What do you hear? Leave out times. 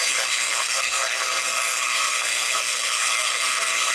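Electromagnetic emissions from an electricity smart meter and its power mains, picked up by a Heliognosis AR1 VLF receiver and played as audio. It is a dense, steady electric buzz with hiss, with the mains hum filtered down so the meter can be heard.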